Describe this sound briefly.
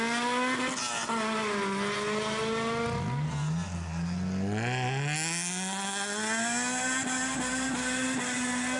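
Honda Civic's four-cylinder engine revved hard.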